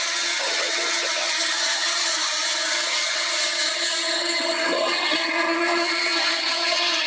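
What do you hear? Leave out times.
Small DJI quadcopter drone's propellers buzzing as it lifts off and hovers a few feet up: a steady, loud whine of several tones together, shifting slightly in pitch as it holds position.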